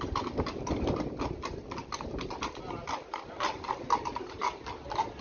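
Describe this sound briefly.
Horse hooves clip-clopping on a hard street, a quick irregular run of hoof strikes of more than one horse, over a low rumble of traffic.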